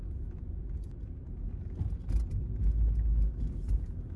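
Road and engine rumble inside a moving car's cabin, steady and low, swelling louder for about a second and a half around two and a half seconds in.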